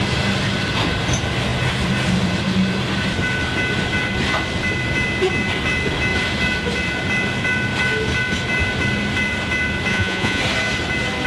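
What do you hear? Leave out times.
Freight train of coal cars rolling past: a steady rumble of wheels on rail.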